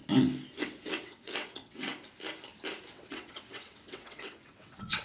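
A crisp bite into a cucumber spear, then steady crunchy chewing close to the microphone, about three or four chews a second.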